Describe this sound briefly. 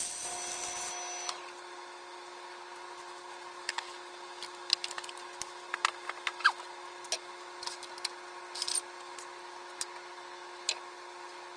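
A turning tool cuts a spinning wood blank on a lathe, making a rough scraping hiss in repeated passes over the lathe's steady hum.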